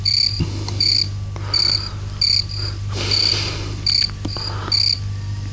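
Night ambience of a small calling creature, a cricket or frog, repeating a short high chirp a little more often than once a second, over a low steady hum.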